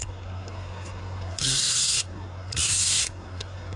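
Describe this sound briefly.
Fly reel's click-and-pawl ratchet buzzing in short bursts as line is wound in.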